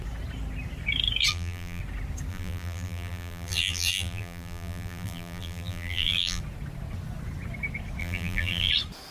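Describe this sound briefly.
Racket-tailed treepie (Crypsirina temia) calling.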